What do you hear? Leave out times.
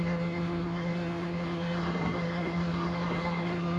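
Electric RC plane's brushless HeadsUpRC 4248 outrunner motor and 13x6.5 APC propeller, heard from the cockpit, giving a steady pitched whine.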